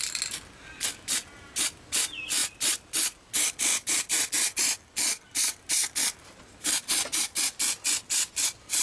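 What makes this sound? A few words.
spray can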